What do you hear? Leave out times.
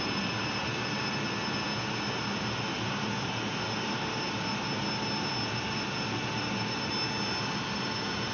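Schubeler 93mm HST electric ducted fan running up in throttle steps.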